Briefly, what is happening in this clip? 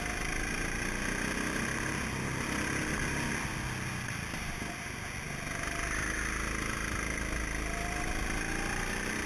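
Go-kart engines revving, their pitch rising and falling over and over as the karts speed up and slow down, with more than one engine heard at once over a steady low rumble.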